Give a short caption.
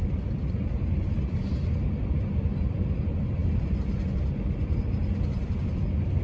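Steady low rumble of engine and tyre noise inside a vehicle cruising along a highway.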